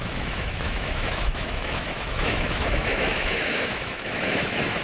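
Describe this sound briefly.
Small ground fountain firework burning, a steady hissing spray of sparks with occasional pops.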